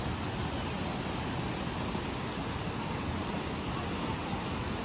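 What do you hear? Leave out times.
Wide waterfall pouring down a stepped rock face into a pool: a steady, even rush of falling water.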